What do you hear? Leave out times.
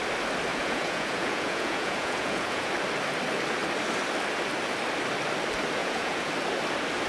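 Mountain stream water running steadily over stones: an even rushing hiss.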